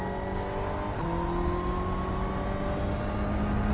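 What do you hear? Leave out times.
Suzuki GSR 750's inline-four engine pulling the bike along at a mostly steady engine speed.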